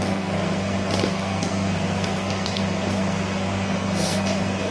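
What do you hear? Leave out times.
A steady low mechanical hum.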